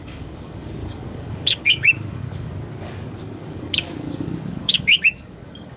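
Red-whiskered bulbul singing: two short, loud phrases of three quick whistled notes each, about three seconds apart, with a single note between them. A steady low rumble runs underneath.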